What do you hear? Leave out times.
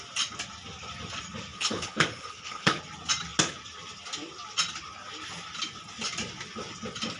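A large knife being driven through a blue marlin's body by striking its back with a bar.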